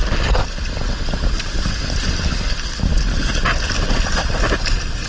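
Sea water sloshing and splashing around a diver in a wetsuit wading and sliding into shallow water, with wind rumbling on the microphone. A few short, sharper splashes stand out about half a second in and again near the end.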